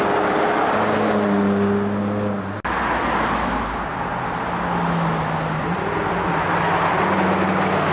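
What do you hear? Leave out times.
Lamborghinis driving past the roadside one after another.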